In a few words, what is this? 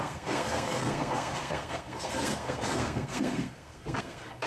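cereal pouring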